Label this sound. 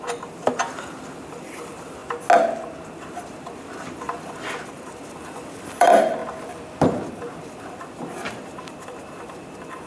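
drain plug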